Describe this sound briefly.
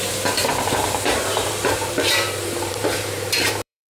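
Sliced onions, fried brown, sizzling in ghee in a stainless steel pan while a spatula stirs and scrapes them in repeated strokes.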